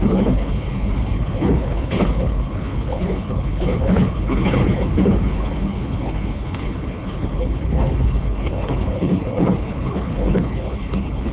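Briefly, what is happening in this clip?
Alstom X'Trapolis electric suburban train heard from inside the carriage while running between stations: a steady rumble with irregular knocks from the running gear.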